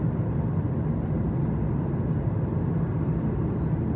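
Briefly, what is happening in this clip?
Steady cabin noise inside a Boeing 737 MAX 8 airliner on descent: its CFM LEAP-1B turbofans and the rush of air past the fuselage, an even low rumble with faint steady hums above it.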